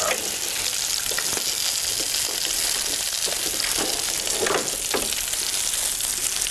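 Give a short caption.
Food frying with a steady sizzle, and a few light knocks over it.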